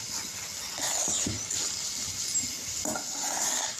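Steel spoon stirring and scraping cooked semolina shira in a steel pan, with a longer scrape about a second in and a couple of sharp clinks of spoon on metal later on.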